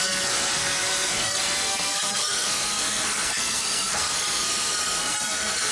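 A superkart's VM 250cc two-stroke engine running flat out at around 11,000 to 13,000 rpm, its pitch rising as the kart accelerates, with a few brief breaks in the sound.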